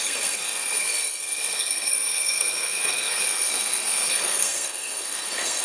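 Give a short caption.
Steel wheels of railroad tank cars squealing against the rails as they round a tight curve: several steady high-pitched screeches at once over the rolling noise of the cars.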